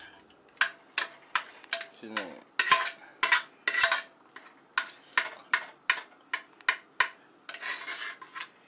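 Metal spoon stirring and scraping thick cooked taro leaves in an aluminium pressure cooker: a quick, uneven run of clinks and scrapes against the pot, some ringing briefly.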